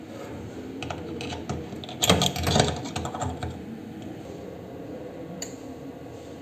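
Test lead clamps being handled and clipped onto the metal terminals of a standard resistor: a run of light clicks and rattles, loudest about two to two and a half seconds in.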